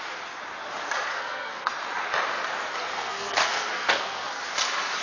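Ice hockey rink sound during play: a steady hiss with about half a dozen sharp knocks and clacks of sticks, puck and skates on the ice. The loudest knocks come about three and a half and four seconds in.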